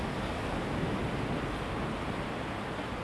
東興, 新社村, Fengbin Township - the waves
Small towns, Traffic Sound, Sound of the waves, Very Hot weather
Zoom H2n MS+XY